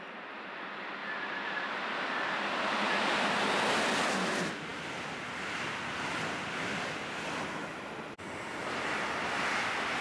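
Electric passenger train approaching and running beneath, a rush of wheels on rails that builds to its loudest about four seconds in, then holds steady as the carriages pass below. The sound cuts out for an instant a little past the middle.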